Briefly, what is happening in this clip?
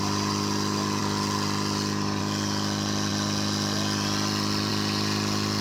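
Portable fire pump engine running steadily and pumping water from the tank into the attack hoses.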